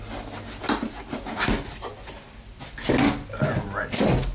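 Small cardboard box being handled and opened on a table: a few sharp knocks and scrapes, the loudest about one and a half seconds in and again about three seconds in.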